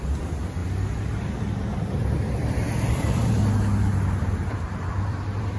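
Road traffic: cars and a pickup truck driving across the railroad crossing one after another, their engines and tyres passing close by over a steady low rumble that swells around the middle.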